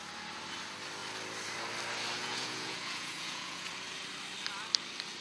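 A motor vehicle passes by out of sight: its engine hum and road noise swell to their loudest about one and a half to two and a half seconds in, then fade. There is a sharp click about four and a half seconds in.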